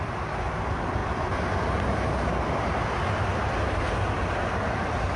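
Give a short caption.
Steady motorway traffic noise: the tyres and engines of cars and lorries passing on a multi-lane road, swelling and easing a little as vehicles go by.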